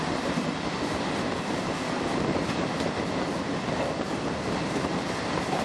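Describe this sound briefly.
Passenger train running at speed, heard at an open coach window.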